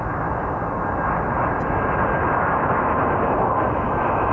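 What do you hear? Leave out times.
Airbus A320-family twin-jet airliner on final approach, its jet engines making a steady rushing noise with a faint whine, growing steadily louder as the plane descends to the runway.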